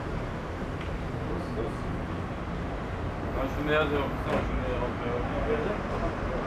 strange conversation between staff member and guest
the city, the country & me: november 9, 2012
Berlin, Germany, 9 November 2012